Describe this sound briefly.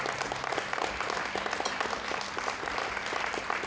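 Audience applauding.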